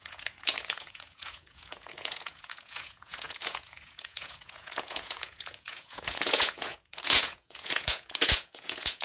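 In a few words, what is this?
slime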